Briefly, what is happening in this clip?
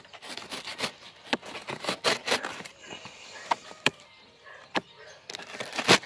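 Packing tape, a plastic label pouch and cardboard being torn and slit open with a knife: a rapid run of sharp crackles and scrapes in bursts.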